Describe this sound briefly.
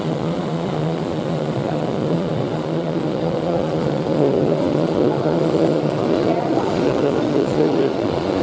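Class 390 Pendolino electric train pulling out of the station: a steady rumble of wheels and carriages on the rails that grows slowly louder as it gathers speed, with a whine that rises in pitch.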